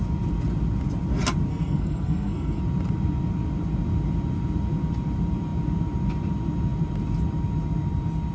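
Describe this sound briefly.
Steady low rumble of an Airbus A320 cabin.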